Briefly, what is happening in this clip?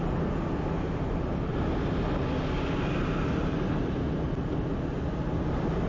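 Steady engine and road noise from riding a motor scooter in traffic.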